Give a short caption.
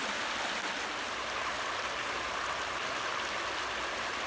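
Running water of a shallow, rocky forest stream: a steady rush and splash over stones.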